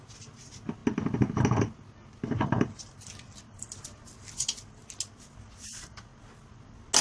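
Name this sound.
cake board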